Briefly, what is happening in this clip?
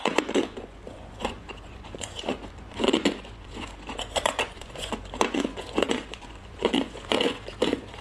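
Hard ice being bitten and chewed.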